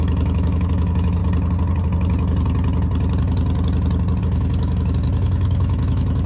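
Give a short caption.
Harley-Davidson Heritage Softail's V-twin engine idling steadily on a test start, running with its air filter off. It sounds great, with the exhaust sealed.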